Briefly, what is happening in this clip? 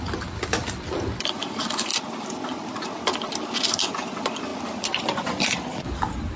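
Light, irregular clicks and taps of a kitchen knife and cut bitter gourd pieces on a plastic cutting board as the gourd is cut up and its seeds scraped out.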